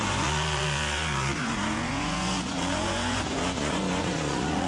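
A mud-racing machine's engine is revving high under hard throttle. Its pitch climbs, drops sharply and climbs again several times as it drives through the mud.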